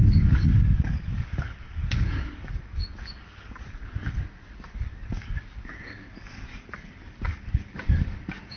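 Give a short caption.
Outdoor street sound with irregular low thumps and rumbles of wind and handling on the microphone.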